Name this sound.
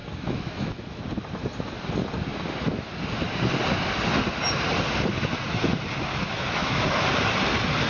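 jet engine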